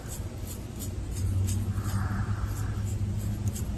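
Fingernails and a plastic comb scratching a scalp through hair, heard close up: a quick run of faint, soft scratches, a few each second.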